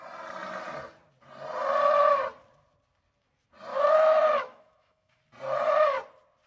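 African bush elephant trumpeting: four separate calls of about a second each, each rising and then falling in pitch, the first one softer than the rest.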